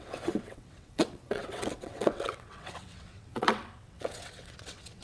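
Unboxing handling noise: a plastic dash cam set down on a wooden tabletop and hands rummaging in its cardboard box, giving a few sharp knocks and clicks with light rustling.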